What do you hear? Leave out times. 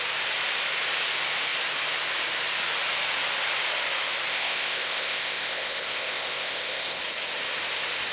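Steady hiss of escaping steam from the steam locomotive 34027 Taw Valley, a rebuilt Bulleid West Country class Pacific, with no exhaust beat to be heard.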